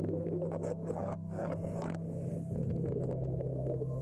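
Underwater sound by a boat's hull as heard through a camera housing: a steady low mechanical hum that shifts slightly in pitch about three seconds in, under a dense rushing, bubbling noise.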